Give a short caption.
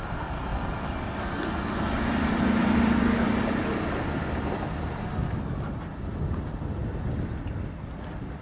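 British Army MAN SV military truck driving past.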